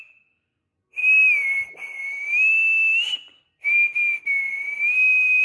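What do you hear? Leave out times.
A person whistling through fingers held at the lips, imitating the call of the blekok bird.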